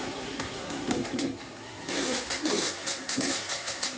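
Freshly rebuilt Yamaha YZ85's 85 cc two-stroke engine running, revved in several quick blips during the first three seconds, then settling into a pulsing idle near the end.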